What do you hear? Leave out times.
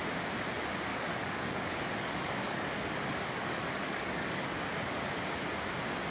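Water rushing steadily through a limestone cave, an even, unbroken rush of flowing and falling water.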